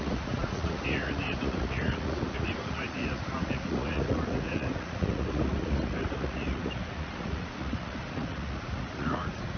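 Heavy ocean surf breaking and washing up the beach, a continuous rushing roar, with wind buffeting the microphone. The sound drops out for a split second just after the start.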